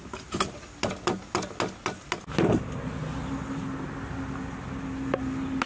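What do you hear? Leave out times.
Cleaver chopping the husk off a young green coconut on a wooden table.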